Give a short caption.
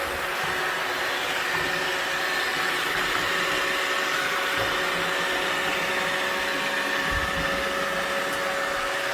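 iRobot Roomba 676 robot vacuum running: a steady whirr from its vacuum motor and brushes, with a couple of thin, steady whining tones.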